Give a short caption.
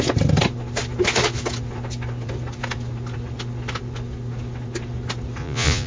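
Food containers and packaging being handled and moved about on the shelves of an open refrigerator.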